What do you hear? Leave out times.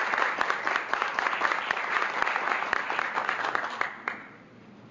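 A group of people applauding.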